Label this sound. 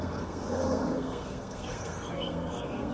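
birds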